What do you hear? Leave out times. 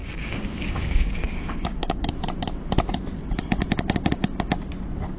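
Ninjutso Katana Superlight wireless gaming mouse clicking in quick runs, as a sound test of its switches.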